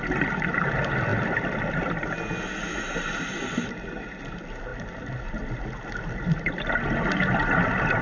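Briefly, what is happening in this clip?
Scuba diver breathing through a regulator, heard from an underwater camera.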